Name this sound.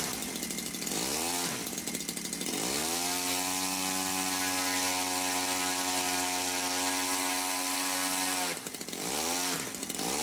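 model engine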